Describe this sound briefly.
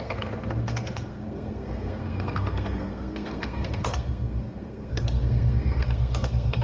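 Computer keyboard being typed on, scattered keystrokes.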